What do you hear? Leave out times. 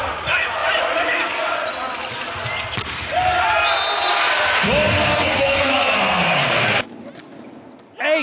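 Arena sound of a volleyball rally: the ball being struck and landing with several thuds over a noisy, shouting crowd.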